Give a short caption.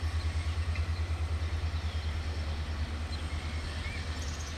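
Romanian Class 60 (LDE) diesel-electric locomotive's engine working under load as it hauls a rake of tank wagons away.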